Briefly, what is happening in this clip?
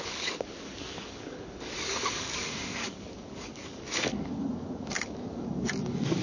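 Large format view camera being handled for an exposure: soft sliding and rustling as the film holder's dark slide is worked.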